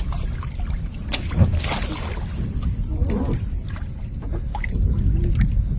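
Sea water sloshing and lapping against the hull of a small outrigger boat on choppy water, with scattered small clicks and knocks, one sharper click about one and a half seconds in.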